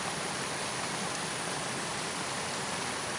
種瓜坑溪, 埔里鎮 Nantou County - the river
Sound of water
Zoom H2n MS+XY
Puli Township, Nantou County, Taiwan, June 2016